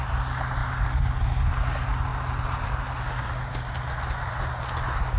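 Steady high insect chirring with soft hoofbeats of a ridden horse on grass underneath, the hoof thuds growing louder near the end as the horse comes close.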